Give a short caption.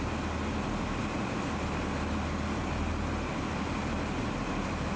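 Class 43 HST diesel power car's engine running loudly as the train sets off and pulls slowly away.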